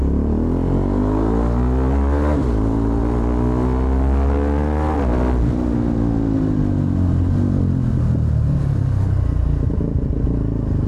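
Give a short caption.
KTM Duke 390 single-cylinder engine pulling away and accelerating.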